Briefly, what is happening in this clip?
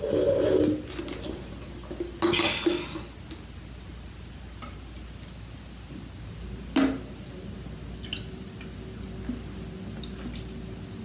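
Water poured from a plastic bottle into an aluminium beer can, dripping and trickling, with clinks and knocks as the bottle and can are handled.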